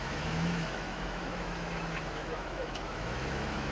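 Jeep Wrangler engine running at low revs, swelling slightly a couple of times, as the Jeep tries to bump its way over a muddy mound.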